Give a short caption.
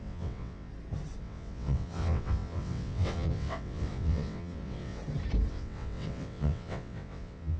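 Scattered soft thumps, knocks and rustles of bedding and a bed being handled as a bed is made up.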